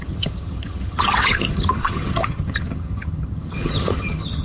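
Small splashes and trickling of shallow creek water around a hand-held brown trout, with a short cluster of louder splashes about a second in.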